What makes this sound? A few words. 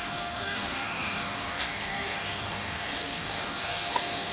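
hair clippers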